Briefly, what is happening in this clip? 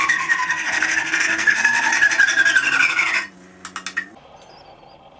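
Bandsaw cutting through the wooden tenon of a turned tool handle.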